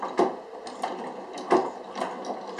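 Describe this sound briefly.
Automaton mechanism running.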